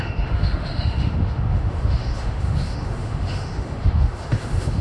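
Small birds chirping outside in short, repeated calls over a steady low rumble.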